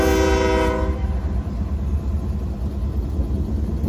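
Norfolk Southern diesel freight locomotive's air horn sounding a steady multi-note chord, which stops about a second in. It gives way to the low rumble of the diesel engine and the covered hopper cars rolling past close by.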